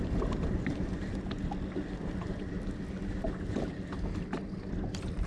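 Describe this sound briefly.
Small waves lapping and ticking against a small fishing boat's hull, with light wind on the microphone.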